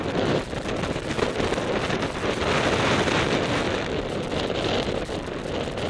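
Wind buffeting the microphone: a loud, continuous rushing noise with crackle in it.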